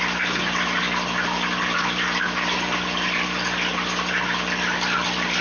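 Steady low electrical hum with a faint hiss, and a few soft small ticks over it: room tone in a pause between speech.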